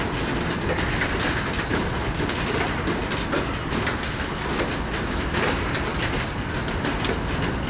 Seraing, Belgique - Rain and crows
In the abandoned coke plant, waiting in the tar and benzol section, while rain is falling. A lot of crows are calling and shouting. These birds love abandoned factories as it's very quiet, there's nobody.